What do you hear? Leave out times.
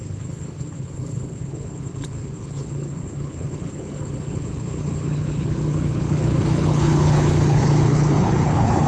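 A motor vehicle passing on the road.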